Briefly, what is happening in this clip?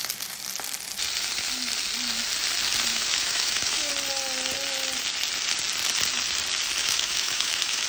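Gyoza sizzling steadily as they pan-fry on an electric hot plate, their bottoms browning crisp.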